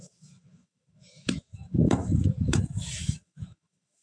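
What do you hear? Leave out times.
A hand rubbing, patting and smoothing damp soil flat in a raised planting bed.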